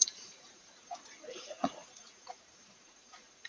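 A few faint, scattered computer mouse and keyboard clicks over quiet room tone.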